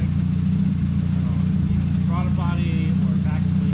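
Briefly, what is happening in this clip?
Toyota 2ZZ-GE 1.8-litre inline-four in an MR2 Spyder running steadily on a chassis dyno, holding an even speed with no revving. Muffled voices talk over it at times.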